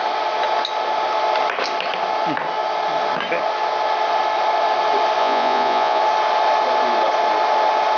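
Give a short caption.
ShopBot CNC router spindle running steadily, a whir with a constant high whine, with scattered light clicks and knocks.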